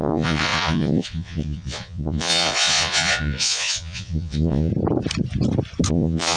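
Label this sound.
shotgun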